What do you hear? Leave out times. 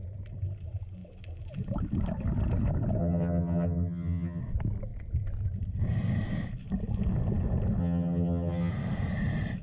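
A scuba diver breathing through a regulator underwater: breath after breath of hissing inhalations and gurgling bursts of exhaled bubbles, muffled through the camera housing.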